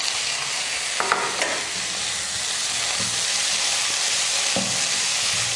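Sliced onions and tomato pieces sizzling faintly in oil in a non-stick kadai, stirred with a wooden spatula, with a few light clicks and soft knocks as the spatula works the pan.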